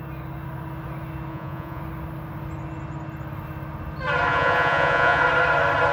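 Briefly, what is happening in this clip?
Freight train's diesel locomotive horn blowing for a road crossing.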